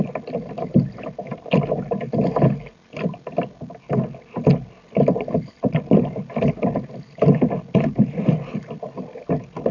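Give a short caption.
Kayak paddling: a double-bladed paddle dipping and pulling through choppy water, with irregular splashes and waves slapping against the sit-on-top kayak's hull.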